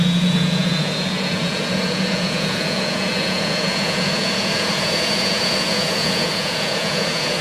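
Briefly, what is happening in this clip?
Jet car's jet engine running after start-up.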